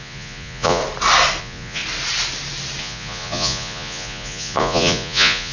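Kitchen knife cutting through slices of braised pork on a wooden cutting board: several sharp knocks and short scrapes of the blade against the board, spaced irregularly, then the blade sliding under the cut pieces to lift them near the end.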